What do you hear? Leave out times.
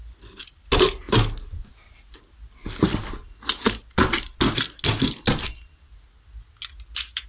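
Snap-off utility knife cutting and scraping through thick cardboard in short, crackling strokes, with the cardboard tearing.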